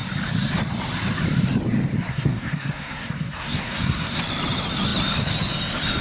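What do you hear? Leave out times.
Radio-controlled monster trucks racing across dirt, their motors giving a high whine that rises and falls. A steady low rumble of wind on the microphone runs underneath.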